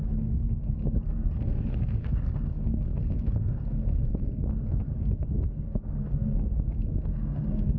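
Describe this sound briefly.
Wind buffeting the microphone of a camera carried on a fast run: a loud, steady rumble with a steady low hum in it.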